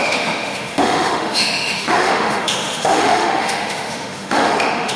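Tennis rally: the ball struck by racquets and bouncing on a hard court, about one sharp pop a second, each ringing on in a large covered hall.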